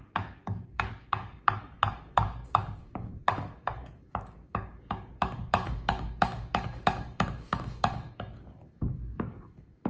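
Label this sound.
kitchen utensil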